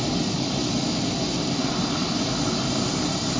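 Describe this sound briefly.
Steady mechanical whir of a running machine, with a few short sharp clicks over it.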